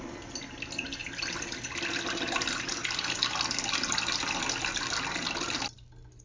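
Water pouring in a thin stream into a drinking glass, the splashing growing louder as the glass fills, then cutting off suddenly about five and a half seconds in, followed by a few faint drips.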